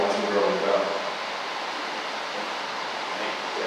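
A man's voice, amplified by a microphone in a large hall, trails off during the first second, followed by a steady hiss of room noise with no speech.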